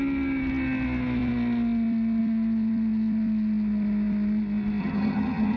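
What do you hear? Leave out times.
Kawasaki ZX-6R 636 inline-four engine running at high revs at racing speed, heard from a camera mounted on the bike.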